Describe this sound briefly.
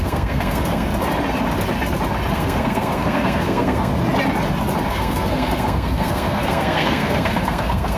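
Twin ALCO WDM3A diesel locomotives approach with a low engine drone that grows steadily louder.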